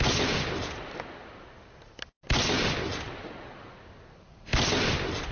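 A series of single rifle shots, one every two seconds or so. Each is a sudden bang that dies away in a long echoing tail.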